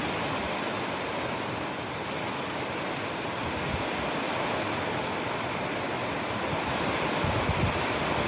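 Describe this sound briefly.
Heavy rain pouring steadily in strong wind, a dense even hiss, with a few brief low gusts.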